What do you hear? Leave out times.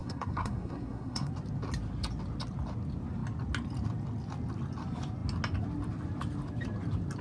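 A pot of ramyun simmering on a portable gas stove, with small irregular bubbling pops over a low steady rumble.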